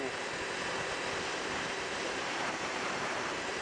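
Kawasaki Ninja 250's parallel-twin engine running at a steady cruise, heard through a helmet-mounted microphone under a wash of wind and road noise, with a faint steady tone through the middle.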